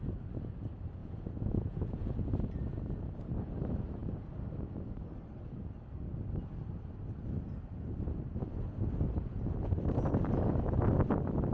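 Wind blowing across the microphone: a dense, low, fluttering rumble that grows stronger in the last two seconds.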